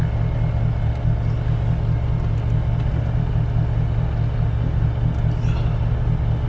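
Steady low rumble of the car's air conditioning blowing air across the microphone inside the cabin. A few faint clicks come through as the shift knob is worked onto the lever.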